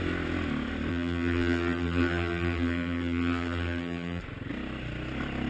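Dirt bike engine running and revving under load over rough trail obstacles, with rattling from the bike. The engine dips briefly about four seconds in, then picks back up.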